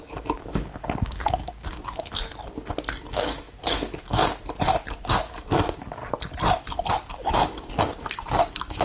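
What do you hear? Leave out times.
Close-miked chewing of a mouthful of steamed mandu dumplings.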